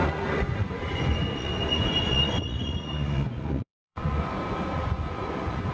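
Train rolling slowly through the station tracks, its wheels squealing in a high tone for about a second and a half. The sound drops out briefly about four seconds in, then the Bombardier Traxx electric locomotive is heard rolling slowly with a steady hum.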